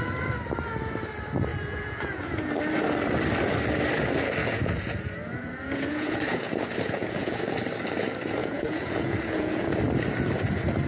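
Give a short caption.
Electric drive motors of an Extreme X8 power wheelchair whining steadily as it drives over a gravel track, with rumbling and knocks from the tyres on loose stones.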